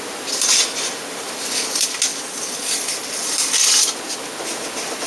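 Paper rustling and crackling as a paper mask is peeled off a stamped card front, in a few short bursts with two sharp ticks about one and a half seconds in.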